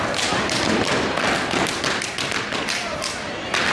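Step team stepping on a wooden gym floor: a fast run of sharp stomps and body slaps, several a second, that thins out near the end before one hard hit.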